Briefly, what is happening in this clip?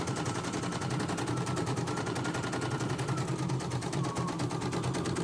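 A CNY portable embroidery machine stitching: its needle makes a rapid, even clatter of stitches over a steady motor hum and a thin whine that steps slightly up and down as the hoop moves.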